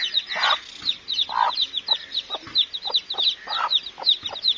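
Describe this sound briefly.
Domestic chicks peeping rapidly and without pause, with a hen clucking in clusters of calls over them.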